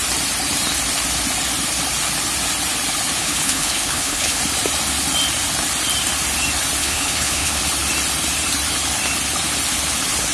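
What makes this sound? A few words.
creek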